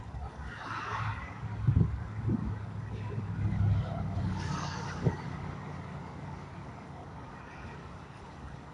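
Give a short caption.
Freight train moving slowly during switching, with a steady low diesel hum.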